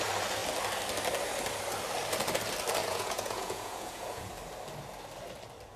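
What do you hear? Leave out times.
HO scale Fleischmann model electric train running along the track, its small motor and wheels giving a steady whir. It comes in three runs.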